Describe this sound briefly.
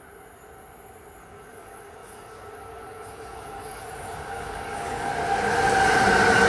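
Amtrak Northeast Regional led by an ACS-64 electric locomotive approaching and passing at speed.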